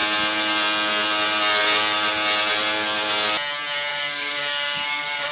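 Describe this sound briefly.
Handheld electric rotary tool spinning an abrasive disc on a long shaft against wood, a steady motor whine as it smooths the tabletop.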